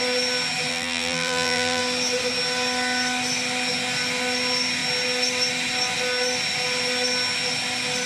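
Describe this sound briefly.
CNC router spindle running with a steady whine as its bit carves grooves into a wooden door panel, the upper tones coming and going as the cutter's load changes.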